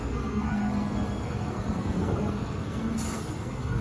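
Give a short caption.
Dump trailer's electric hydraulic pump running to raise the bed and tip out the load.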